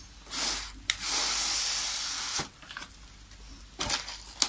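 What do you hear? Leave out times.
Crepe-paper fringes of a piñata rustling as it is handled and turned.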